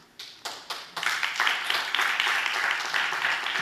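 Audience applauding: a few scattered claps at first, then steady clapping from about a second in.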